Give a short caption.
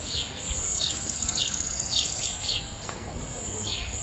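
A flock of cedar waxwings calling.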